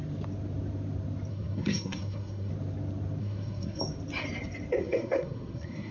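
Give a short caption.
A kitten playing with a catnip toy on a tile floor and carpeted cat tower: scattered light taps, clicks and scuffles over a steady low background hum.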